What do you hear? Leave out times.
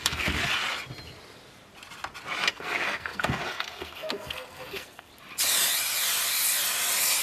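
Aerosol can of foam cleaner spraying: a few short hissing bursts.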